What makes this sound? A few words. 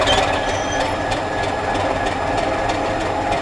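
diesel locomotive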